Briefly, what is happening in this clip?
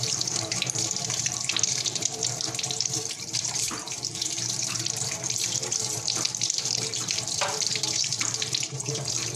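Kitchen tap water running into a stainless steel sink basin and splashing over a hand and a drain-cleaning tool, draining down the just-unclogged drain.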